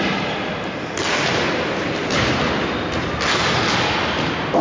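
Four sharp thuds about a second apart, each trailing off in an echo, over a steady background din.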